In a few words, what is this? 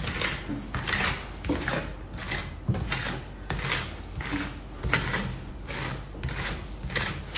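spatula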